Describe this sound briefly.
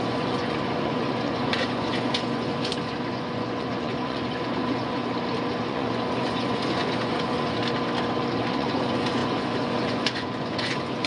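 Steady hum and running water of a fish room's aquarium pumps and air pumps, with a few light clicks.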